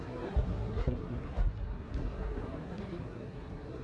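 Ring noise during a savate bout in a sports hall: dull low thuds from the fighters' feet and kicks on the ring, several about half a second apart in the first two seconds. Indistinct voices from spectators and corners run underneath.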